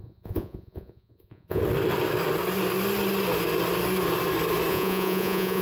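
A few knocks and clicks as the NutriBullet cup is set and twisted onto its base, then, a little under two seconds in, the NutriBullet blender's motor starts suddenly and runs steadily, blending fruit into a smoothie.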